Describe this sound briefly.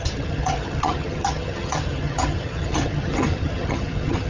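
Close-miked chewing of crisp cucumber.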